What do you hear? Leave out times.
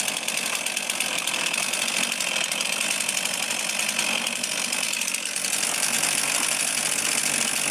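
Stihl chainsaw powerhead rigged as a boat motor, a two-stroke engine, running hard while driving the boat in reverse.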